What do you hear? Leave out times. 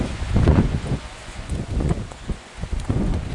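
Wind buffeting the microphone.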